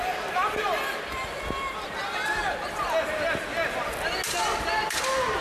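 Boxing arena crowd noise with scattered shouts from around the ring, then three sharp smacks in the last second and a half.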